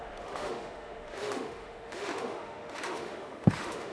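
Darts arena crowd: a steady din of voices, with shouts or chanting swelling roughly every second. A single sharp knock comes near the end.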